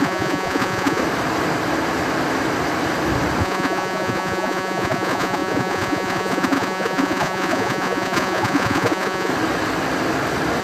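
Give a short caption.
Heavy rain falling steadily on trees and grass: an even, unbroken hiss.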